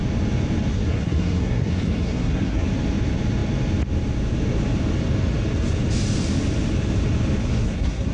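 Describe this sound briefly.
Steady hum and rumble inside a JFK AirTrain car.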